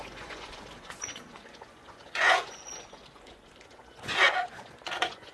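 Metal spoon stirring a thick tomato-sauce pork stew in a pan, with two louder strokes of the spoon about two seconds apart near the middle and a few softer ones after.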